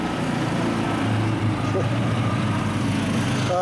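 Small petrol engine of a utility vehicle running steadily close by, cutting off sharply near the end; a voice starts just as it stops.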